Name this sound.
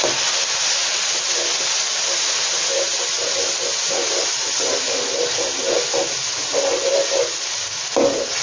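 frying food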